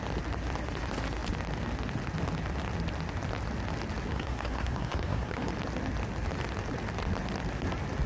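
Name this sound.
rain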